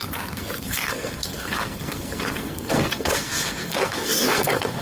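Eating noises close to the microphone: biting and chewing with the crinkle of a plastic snack wrapper, a run of short irregular clicks and crackles.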